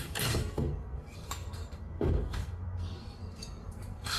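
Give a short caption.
Cordless drill spinning an engine valve against its seat in a mower cylinder head, the valve grinding compound grinding valve and seat to a smooth, sealing finish.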